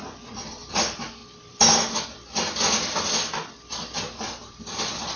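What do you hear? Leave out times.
Irregular rustling and knocking as kitchen items are handled and moved at the counter.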